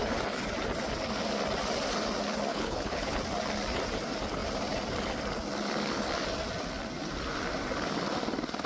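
Airbus AS350 Écureuil single-engine turbine helicopter lifting off and climbing away at takeoff power: steady, loud rotor and turbine noise with a constant low hum.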